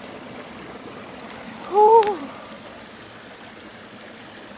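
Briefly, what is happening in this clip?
Shallow rocky stream flowing steadily over stones.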